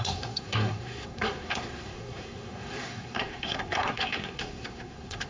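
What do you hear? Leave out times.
Scattered small clicks and taps of metal brackets and nuts being fitted by hand onto the studs of a truck grille, irregularly spaced.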